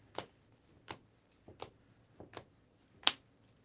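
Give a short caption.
Trading cards in rigid plastic holders clicking against one another as a stack is flipped through one card at a time.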